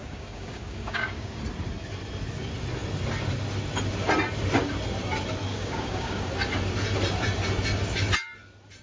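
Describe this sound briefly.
Metalworking machinery in a wheel rim workshop running with a steady low hum and a dense noise, broken by a few sharp metallic clanks as steel rim plates are worked.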